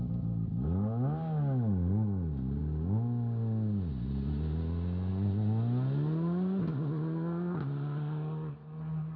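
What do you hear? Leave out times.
Škoda Fabia R5 rally car's turbocharged four-cylinder engine at full throttle as the car rushes past and accelerates away. Its revs climb and drop several times.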